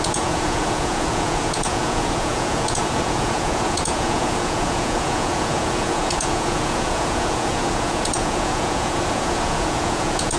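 Computer mouse clicking about seven times, the clicks a second or two apart, as items in a list are selected one after another. The clicks sit over a steady hiss of microphone noise.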